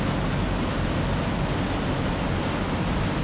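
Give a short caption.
Ferry's churning wake rushing loudly, with wind buffeting the microphone.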